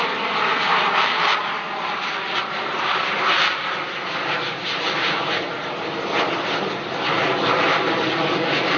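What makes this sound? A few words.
jet engine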